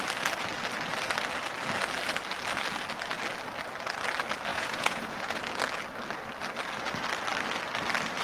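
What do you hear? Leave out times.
Rain pattering on a clear plastic umbrella held overhead: a dense crackle of small drop hits over a steady hiss of rain.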